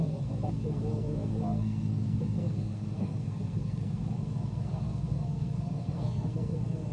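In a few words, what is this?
rumble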